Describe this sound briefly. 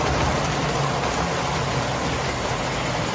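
Several vintage O-gauge tinplate toy trains running at once: a steady rumble of metal wheels on metal track with an even electric motor hum underneath.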